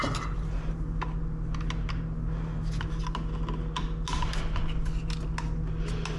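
Irregular small clicks and taps of a tool and metal parts as the original pistol grip is unscrewed from an AR-15's lower receiver, over a steady low hum.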